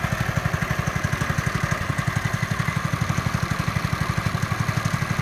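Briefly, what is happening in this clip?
Honda GX160 5.5 hp single-cylinder engine running steadily, belt-driving an air blower used to aerate live seafood.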